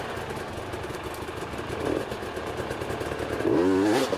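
Enduro motorcycle engines running, with a wavering rise and fall in pitch about four seconds in as a bike is revved.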